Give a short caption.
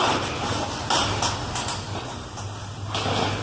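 Black plastic milk crates being handled and lifted off one another.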